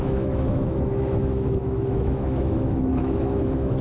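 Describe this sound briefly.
A center-console fishing boat's engine running steadily at cruising speed offshore. A heavy low rumble underlies it.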